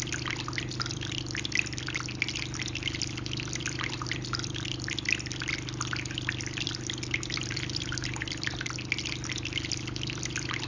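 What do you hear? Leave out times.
Water trickling and dripping steadily from tier to tier of a bamboo tabletop fountain into its basin, with a steady low hum underneath.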